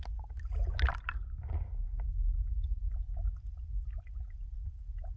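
Low, muffled water rumble picked up by a submerged camera, with a few splashing and gurgling sounds about one to two seconds in as a landing net is moved through the water.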